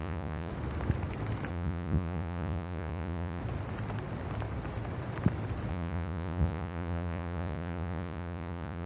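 Steady outdoor rain falling on wet pavement, with a few faint scattered clicks from drops.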